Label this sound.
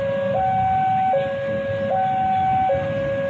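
level crossing alarm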